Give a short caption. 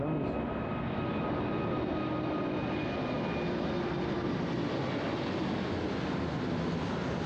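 Malaysia Airlines Airbus A380 climbing out overhead after take-off, its four Rolls-Royce Trent 900 jet engines making a loud, steady rushing noise.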